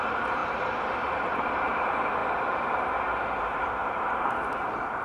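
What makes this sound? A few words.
vehicle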